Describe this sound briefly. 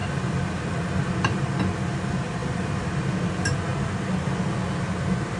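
Metal fork clinking and scraping against a ceramic plate as cooked bananas are peeled and lifted off, with sharp clinks at irregular intervals.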